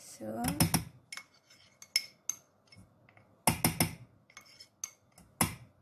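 Metal spoon clinking and scraping against a stainless steel pot while stirring a thick batter of butter, sugar and syrup, with a cluster of louder knocks about three and a half seconds in and another near the end.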